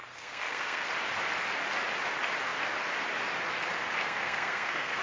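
Concert audience applauding, the clapping swelling up within the first second and then holding steady.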